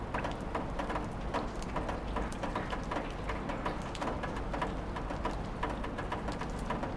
Moscow, Granatnyy side-street - Spring Thaw
Early spring, Thaw, Dripping water